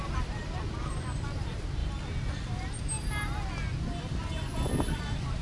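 Indistinct chatter of passers-by over a steady low rumble of street traffic, with a couple of sharp knocks near the end.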